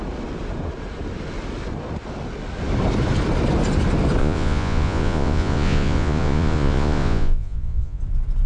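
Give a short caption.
Jeep Gladiator driving slowly over a rocky dirt trail, heard from outside the truck: a steady rumble of engine and tyre noise.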